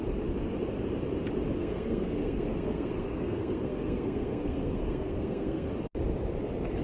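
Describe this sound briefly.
Steady rush of high, fast creek water pouring over a low dam and through riffles.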